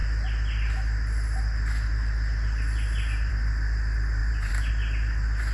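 Forest ambience: a steady insect drone with short bird chirps in twos and threes a few times, over a steady low rumble.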